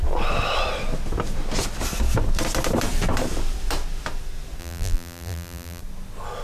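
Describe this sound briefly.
Scattered knocks, clicks and thumps of someone moving about a small room, denser in two clusters.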